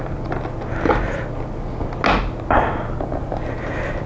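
Sharp plastic clicks and small taps as a visor is worked onto the side pivot mechanism of an X-Lite X-803 RS motorcycle helmet. There are three clear clicks, the loudest about two seconds in.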